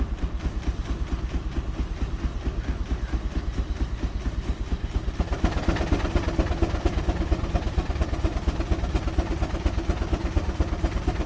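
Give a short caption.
Steam traction engine running on the belt, working a belted machine in a fast, steady beat.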